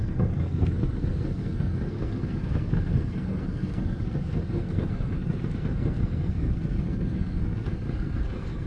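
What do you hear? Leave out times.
Steady low rumble of a small fishing boat's engine running.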